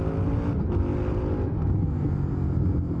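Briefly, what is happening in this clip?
2023 Indian FTR Sport's 1203 cc V-twin through its stock exhaust, ridden hard.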